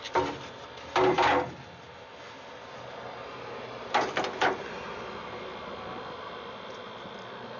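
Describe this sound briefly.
Clunks and knocks from a payphone being handled.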